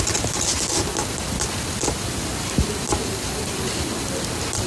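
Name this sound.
fingernail tapping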